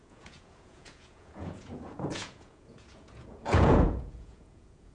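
A door slammed shut: one loud bang nearly four seconds in, with a few quieter knocks and scrapes before it.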